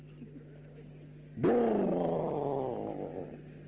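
A man's voice gives one long drawn-out cry that starts suddenly, wavers, and slowly falls in pitch and fades over about two seconds. Before it there is a steady electrical hum.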